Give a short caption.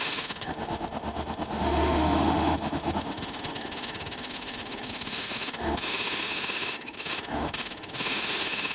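Gemstone in a dop being ground on the spinning metal lap of a faceting machine: a harsh scraping hiss that starts and stops several times as the stone is set down and lifted.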